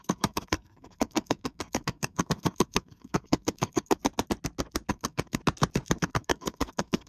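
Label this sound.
pegboard toy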